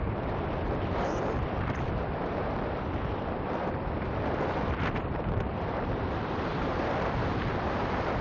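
Strong wind rushing over the microphone of a camera carried on a hang glider in free flight, a loud steady buffeting with a couple of brief stronger gusts. No engine is heard: the craft is gliding unpowered.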